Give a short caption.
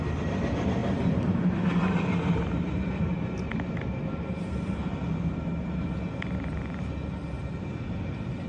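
Road noise inside a moving car, fading as the car slows and stops at a railroad crossing, while a freight train passes through the crossing.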